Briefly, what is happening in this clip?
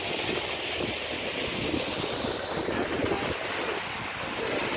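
Waterfall rushing steadily in strong flow, with wind buffeting the microphone.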